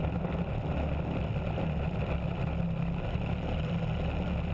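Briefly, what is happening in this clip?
Wooden racing hydroplane running at speed, its engine a steady, unbroken note under the rush of spray and wind across the open deck.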